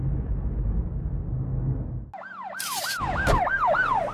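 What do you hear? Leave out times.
A low rumble.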